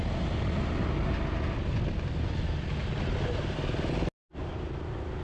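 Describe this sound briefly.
Motorcycle running at road speed, with wind rushing over the microphone.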